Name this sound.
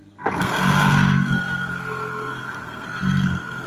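overlock machine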